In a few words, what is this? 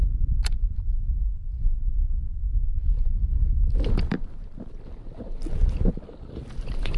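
reeds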